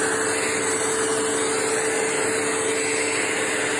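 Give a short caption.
Bissell PowerForce bagged upright vacuum cleaner (model 3522-1) running on a rug, its motor giving a steady whine.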